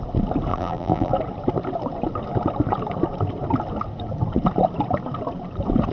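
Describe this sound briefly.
Scuba diver's breathing underwater, heard through a waterproof camera housing: a steady muffled rush of water and exhaled bubbles.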